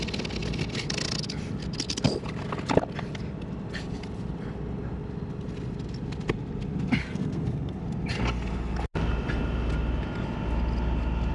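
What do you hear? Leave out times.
Brazing torch burning with a steady rushing noise while a copper joint on a liquid line filter drier is brazed.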